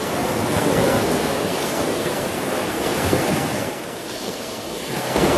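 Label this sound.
ocean waves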